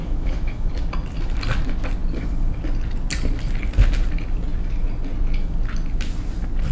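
Close-up chewing of a mouthful of loaded tater tots with cheese and ranch: wet mouth sounds with many small, irregular clicks and soft crunches.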